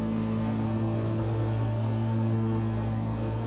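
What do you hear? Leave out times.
Kawasaki FX730V V-twin engine of an Exmark Lazer Z E-Series zero-turn mower running steadily while mowing.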